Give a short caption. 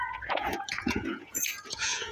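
A man eating rice and mutton curry with his hand: wet chewing and lip-smacking, with squelches as his fingers mix the rice with the curry.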